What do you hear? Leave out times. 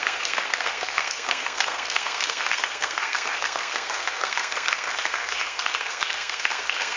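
A theatre audience applauding steadily, dense clapping from many hands, with the performers on stage clapping along.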